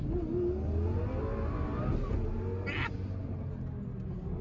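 Twin-turbo Lamborghini Gallardo V10 accelerating hard, heard from inside the cabin. Its pitch rises over the first two seconds, then it eases off and grows a little quieter, with a short sharp noise about three seconds in.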